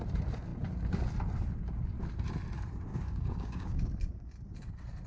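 Sailboat's small inboard engine running under a stream of small knocks while the mainsail is hoisted. The level drops suddenly about four and a half seconds in.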